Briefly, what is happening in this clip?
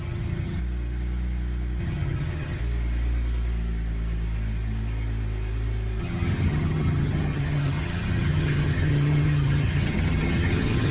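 BMW N54 3.0-litre inline-six, newly converted to a single turbo, starting for the first time.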